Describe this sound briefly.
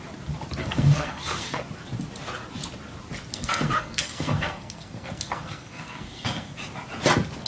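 Two dogs play-fighting: a run of short, scattered dog vocalisations and scuffling sounds.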